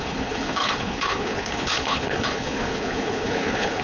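A few faint clicks and rustles of handling, spaced irregularly through the first half, with quiet room tone between them.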